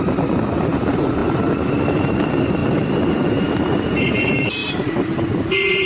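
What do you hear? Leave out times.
A motor scooter running along a hill road, with steady engine and road noise. Vehicle horns honk in short toots several times.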